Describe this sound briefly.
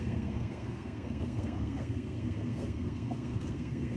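A steady low engine rumble.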